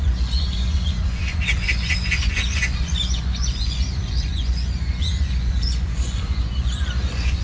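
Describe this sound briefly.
Wild birds chirping and calling in many short notes.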